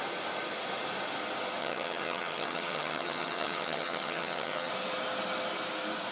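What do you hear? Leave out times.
Vacuum cleaner running steadily, its floor-brush nozzle drawn over a cat's fur on carpet: a loud, even rush of air with a high whine that grows stronger and weaker a few times.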